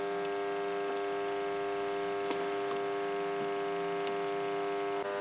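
Steady electrical mains hum with many overtones from the homemade electric muffle furnace's heating circuit, with a few faint light ticks.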